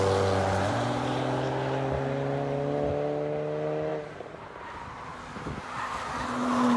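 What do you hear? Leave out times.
Several cars passing one after another while driven hard, engines revving with gear changes heard as sudden steps in pitch.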